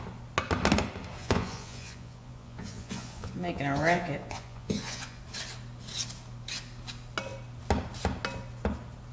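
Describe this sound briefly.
Wooden spatula stirring and scraping raisins and melting butter around a nonstick frying pan, with quick clicks and scrapes.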